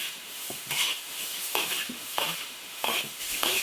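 Metal ladle scraping and tossing shredded pork and vegetables around a large iron wok, about six strokes in four seconds, over steady sizzling: a fast stir-fry on high heat.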